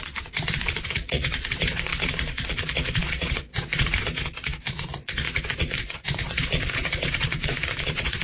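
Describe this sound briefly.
Fast, continuous typing on a Womier K66 acrylic-cased mechanical keyboard with unlubed Gateron Blue clicky switches.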